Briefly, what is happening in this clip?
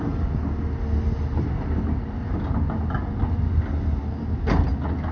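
Volvo crawler excavator's diesel engine running steadily under load while its steel bucket scrapes and digs soil, with a handful of louder clanks and knocks scattered through.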